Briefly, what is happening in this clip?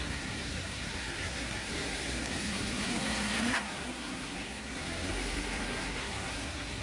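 Street traffic on a wet, slushy road: a steady hiss of passing cars and engines, with a vehicle horn honking.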